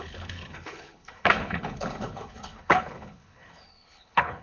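Wooden shuttering planks being set down and knocked into place on roof-slab formwork: four sharp wooden knocks about a second and a half apart, each trailing off briefly.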